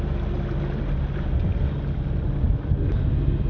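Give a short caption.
Sailboat motoring in calm seas: a steady low hum from the inboard engine under a continuous rush of water along the hull, with wind buffeting the microphone.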